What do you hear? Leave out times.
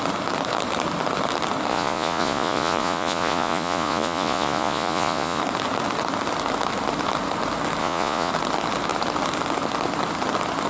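Rain falling steadily, with many individual drops ticking close by.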